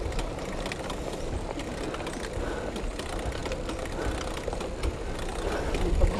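Bicycle freewheel and drivetrain ticking faintly as the bike rolls, over a steady hiss of wind and road noise.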